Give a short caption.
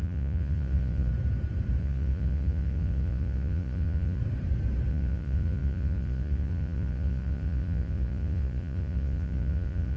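Cabin noise of a jet airliner rolling on the ground after landing: a steady low rumble of engines and wheels, with a faint high whine that comes and goes.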